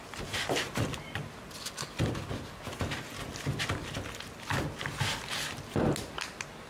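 Gloved hand kneading and turning raw chicken thighs with seasoning powder in a plastic bowl: irregular wet squelches and soft thumps, the loudest about six seconds in.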